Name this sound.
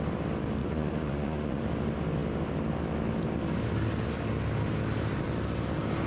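chainsaw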